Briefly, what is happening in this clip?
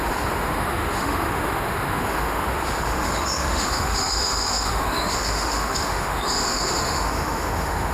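Insects chirping in fast pulsed trills that come and go in bouts, over a steady rushing hiss with a low rumble underneath.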